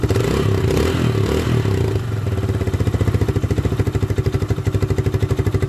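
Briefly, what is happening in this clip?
Motorcycle engine running with a plastic oil jug fitted over the muffler outlet, a homemade trick meant to make the exhaust sound like a KTM Duke.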